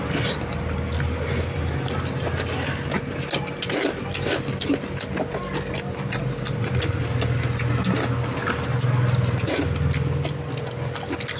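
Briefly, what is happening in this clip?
A person eating by hand.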